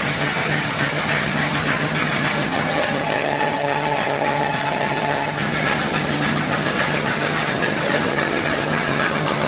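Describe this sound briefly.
1920 Baldwin 4-6-0 steam locomotive approaching, its rhythmic working sound growing steadily louder as it comes.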